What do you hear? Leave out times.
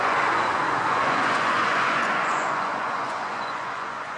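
A car passing on the road.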